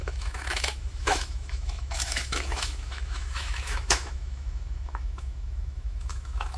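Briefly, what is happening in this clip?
Scissors cutting paper cardstock, with paper being handled and rustled: a series of faint, irregular snips and rustles.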